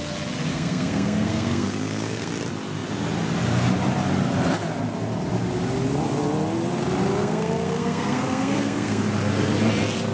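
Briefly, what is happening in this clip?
Classic racing motorcycles of the over-350 cc class, built up to 1970, racing past one after another through a bend. The engines rev up and down and their pitch rises and falls as each bike goes by, with several bikes sounding at once at times.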